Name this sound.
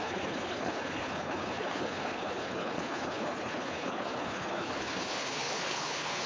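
waterfall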